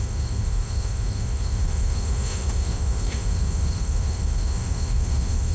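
Insects calling: a steady high-pitched trill with a fainter chirp repeating two to three times a second, over a low outdoor rumble.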